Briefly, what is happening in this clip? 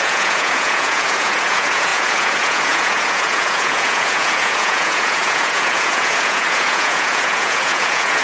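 Large audience applauding: a dense, even wash of clapping at a steady level, with no cheering or whistling.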